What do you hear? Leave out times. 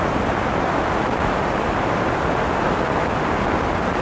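Steady low background noise, even throughout, with no distinct sounds in it.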